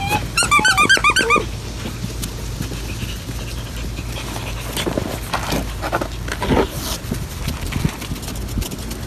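German Shepherd puppy whining: a quick run of about eight short, high yelps about half a second in. Softer scuffling and chewing sounds follow as the puppies paw and mouth plush toys.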